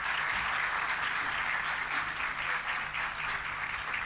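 Audience applauding, a dense steady clapping that thins slightly near the end.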